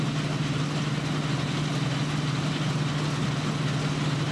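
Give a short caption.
Claas Dominator 85 combine harvester running steadily under load while cutting grain: a constant low engine hum with the whir of the threshing and cutting machinery.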